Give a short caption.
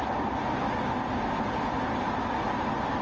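Steady road and engine noise of a police cruiser driving at highway speed, heard from inside the car.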